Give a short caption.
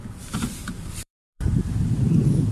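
Steady low road and engine rumble inside a moving car's cabin.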